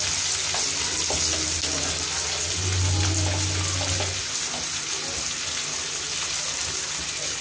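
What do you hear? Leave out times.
Chopped garlic and onions sizzling in hot oil in a kadhai.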